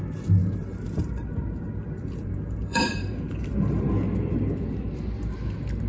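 A single sharp, ringing clink of a metal spoon against a glass mixing bowl about two and a half seconds in, among quiet handling sounds of the food.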